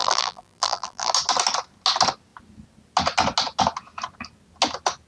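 Typing on a computer keyboard: a run of quick keystrokes entering a password, with a short pause midway.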